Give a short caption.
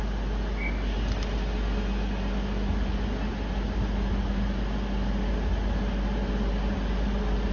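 CrossCountry Class 220 Voyager diesel multiple unit idling at the platform, its underfloor Cummins diesel engines giving a steady rumble with a constant hum.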